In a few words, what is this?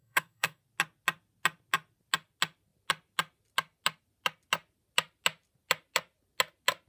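fret tapping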